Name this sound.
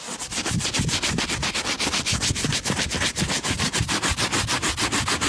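shoe brush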